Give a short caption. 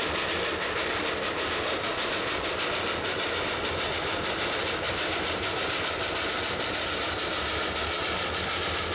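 Baldwin 2-8-0 Consolidation steam locomotive #734 working hard as it approaches and passes, its exhaust beating rapidly and steadily.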